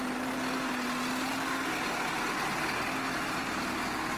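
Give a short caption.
Large modern tractor diesel engines running as the tractors drive across a field.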